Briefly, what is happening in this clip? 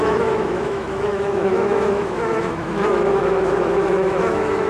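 Many bees buzzing together at a large beehive: a dense, steady hum that wavers slightly in pitch and swells briefly now and then.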